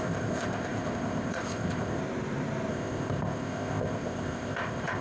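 A few sharp clinks of kitchen utensils and dishes being handled at the stove, the two loudest close together near the end, over a steady background hum.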